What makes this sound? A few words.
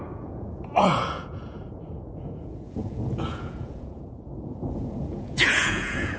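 human breathing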